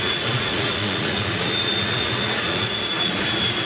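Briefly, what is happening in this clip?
MiG-15 jet fighter's turbojet heard from inside the cockpit, running with a steady whine.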